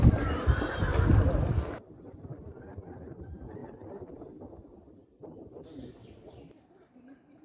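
Wind buffeting the microphone in gusts, with a few short bird chirps, cut off abruptly about one and a half seconds in; then faint outdoor background.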